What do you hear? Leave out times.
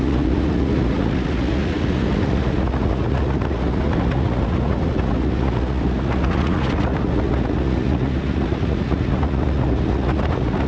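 Heavy wind noise on the microphone of a motorcycle-mounted action camera while riding, with the motorcycle's engine running at a steady pitch underneath.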